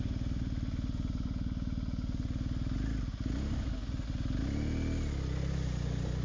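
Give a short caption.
BMW R1250GS Adventure's boxer-twin engine running at low speed off-road.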